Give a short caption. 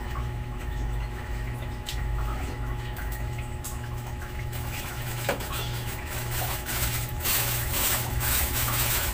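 A dog and cats eating wet food off plates.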